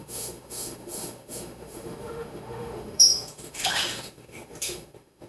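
Safety razor scraping through thick beard stubble in short strokes, about two to three a second. About two and a half seconds in there is a sharp click, then a brief rush of water.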